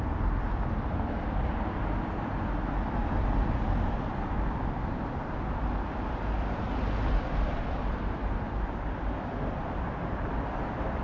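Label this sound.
road traffic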